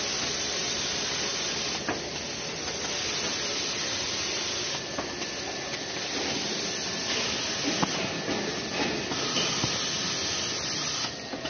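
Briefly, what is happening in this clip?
Big-roll toilet paper embossing and rewinding machine running, a loud steady hiss of machinery with faint knocks.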